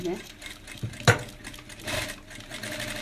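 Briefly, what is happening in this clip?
Sewing machine stitching through thick fur fabric: after two sharp knocks early on.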